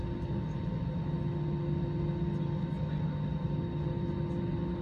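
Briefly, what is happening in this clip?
Airliner cabin noise of an Airbus A320-216 taxiing: a steady engine hum with several held tones over a rushing noise.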